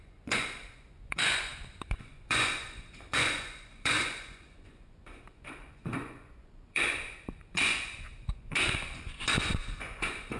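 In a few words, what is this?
flooring nailer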